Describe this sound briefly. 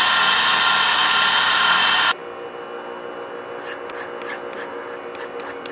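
Fly cutter on a Tormach mill skimming across the tops of two aluminum blocks, a steady loud cutting sound with a hiss and whine.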